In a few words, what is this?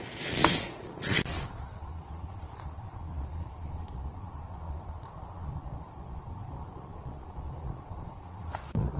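campfire stove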